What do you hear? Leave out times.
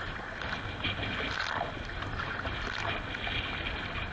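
Choppy lake water splashing and slapping against a kayak's hull as it paddles through rough, wind-driven waves.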